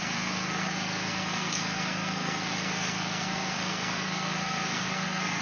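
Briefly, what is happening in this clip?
Steady drone of a running engine or motor: a constant low hum with a few fainter steady whine tones over an even hiss. Its level and pitch do not change.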